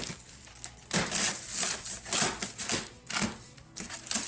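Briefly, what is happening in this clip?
A cardboard shipping carton being pulled open by hand: cardboard and packing tape crunching and scraping in a string of short rustles.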